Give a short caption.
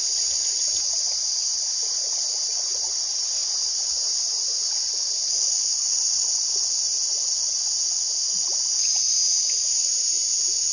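Steady creek-side outdoor ambience: water gently trickling under a high, even insect drone, with a few faint knocks.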